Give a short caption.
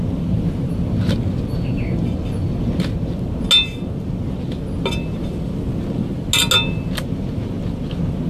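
Sharp clinks and taps on a metal cooking pot as hands lay rice-flour dumplings into it, about half a dozen at irregular intervals.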